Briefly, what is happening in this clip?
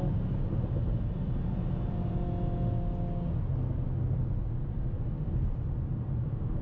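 Hyundai Kona N's 2.0-litre turbocharged four-cylinder engine driving under load over a steady low road rumble.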